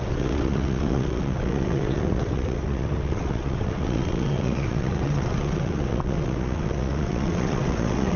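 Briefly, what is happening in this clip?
Onboard sound of a racing go-kart at speed: its motor buzzes steadily, the pitch rising and falling as it brakes and accelerates through the corners, over a loud low rumble of wind and track noise.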